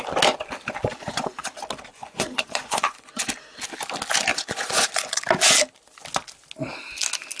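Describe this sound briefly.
A cardboard blaster box of 2017-18 Upper Deck Series One hockey cards being torn open, with irregular tearing and crinkling of wrapping and sharp clicks. Its foil card packs rustle as they are handled and tipped out.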